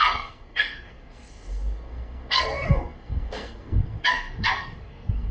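Pug puppy barking in short, sharp barks, about six in all, with soft low knocks between them. The third bark falls in pitch.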